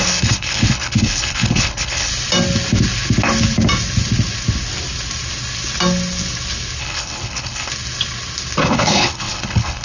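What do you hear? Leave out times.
Chilli powder and coriander powder frying in oil in a cooking pan: a low, steady sizzle under a spoon stirring and scraping the pan.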